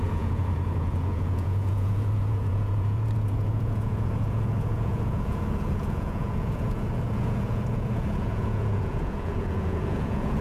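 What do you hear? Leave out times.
Car engine and road noise heard from inside the cabin while cruising steadily.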